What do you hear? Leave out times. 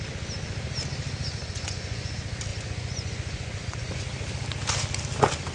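A steady low engine throb in the background, with faint bird chirps and a few light clicks and rustles as a cast net holding live fish is handled.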